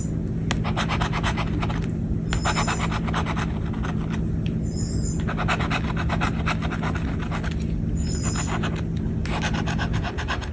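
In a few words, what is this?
scratch-off ticket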